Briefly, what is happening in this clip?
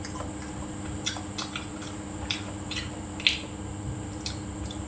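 Eating sounds: chopsticks clicking against ceramic bowls and plates, with chewing. The sharp clicks come scattered through, a few louder, over a steady low hum.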